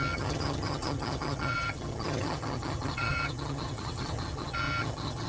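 Volvo semi truck's diesel engine running just after being jump-started, heard from inside the cab, with a steady low rumble. A dashboard warning beep sounds four times, short and evenly spaced about one and a half seconds apart.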